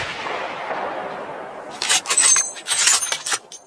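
Gunshot echo fading across the hillside, then a quick run of sharp clicks and clinks about two to three and a half seconds in.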